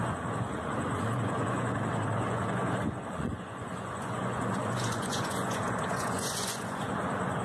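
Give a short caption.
Steady background rumble of the road-traffic kind, with a low hum throughout.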